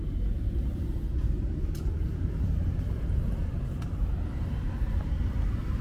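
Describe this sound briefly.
Steady low rumble of city road traffic.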